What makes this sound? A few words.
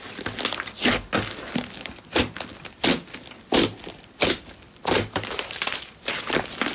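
slime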